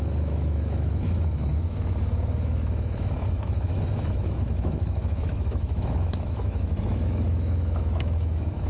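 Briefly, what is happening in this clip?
ATV engine running steadily at trail speed, a loud low rumble, with a few sharp knocks as the machine rides over rough ground.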